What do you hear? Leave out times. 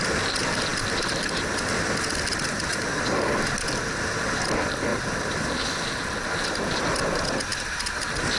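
Bicycle-mounted action camera rattling and rustling as the bike rides over city pavement.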